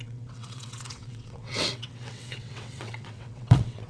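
Two people biting into and chewing crunchy breaded boneless chicken wings. The chewing is faint, with a brief crunch about two seconds in and a short, sharp knock near the end.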